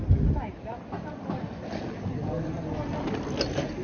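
Indistinct voices of passers-by talking, with a low thump about a third of a second in and a sharp click near the end.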